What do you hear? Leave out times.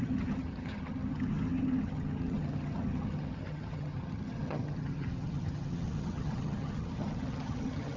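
Toyota Tacoma pickup engines revving up and down again and again as the trucks crawl up a rocky ledge, with a deep rumble and a few sharp knocks from the rocks.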